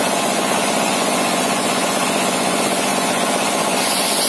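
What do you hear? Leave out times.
A homemade circular saw bench driven by a diesel engine, running steadily while its disc blade rips lengthwise through a large wooden beam.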